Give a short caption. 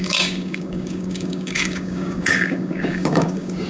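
A hen's egg being cracked and its shell broken open over a bowl of fish filling: a handful of sharp, separate cracks and taps, over a steady low hum.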